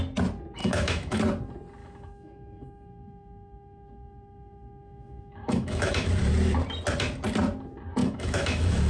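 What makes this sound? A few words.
sewing machine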